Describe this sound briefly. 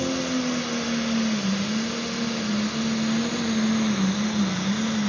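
Diesel pulling tractor's engine running flat out under load as it drags a weight-transfer sled.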